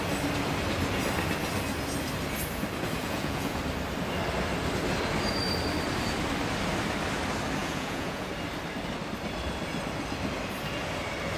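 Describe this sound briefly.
Autorack freight cars rolling past at speed: a steady, loud rumble and rattle of steel wheels on the rails.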